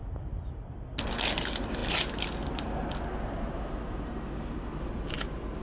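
Thin clear plastic produce bag holding fresh basil crinkling as it is handled: a flurry of crackles lasting about two seconds, then one more short crinkle near the end.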